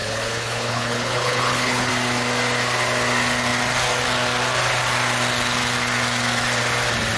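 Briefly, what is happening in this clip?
Land Rover Discovery TD5's five-cylinder turbodiesel held at high revs as it churns through deep snow.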